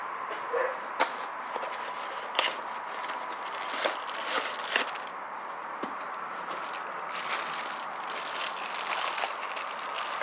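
Plastic packaging bag crinkling and rustling while a strap wrench is unwrapped from it, with irregular sharp crackles and taps from handling the cardboard box.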